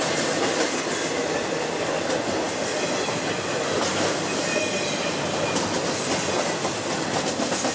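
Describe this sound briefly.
Freight cars of an intermodal train rolling past close by, some loaded with truck trailers and some empty: a steady, loud rumble of steel wheels on rail, broken by frequent short clicks and clatter as the wheels pass over the rail joints.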